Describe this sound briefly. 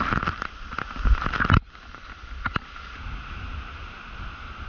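Waterfall rushing close by during an abseil, with short knocks and low rumbling on the action-camera microphone.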